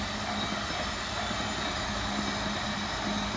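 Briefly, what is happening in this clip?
Japanese level-crossing warning bells ring steadily as a Keihin-Tohoku Line E233-series electric commuter train approaches.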